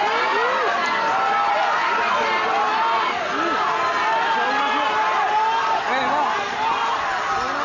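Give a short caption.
A crowd of spectators shouting and yelling all at once, a steady din of many overlapping voices with no single voice standing out.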